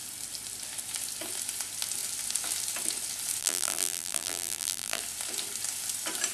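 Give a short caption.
Chopped onion and curry leaves sizzling in hot oil in a small nonstick frying pan, with a spoon stirring them in short, irregular strokes: a tempering (tadka) frying toward golden.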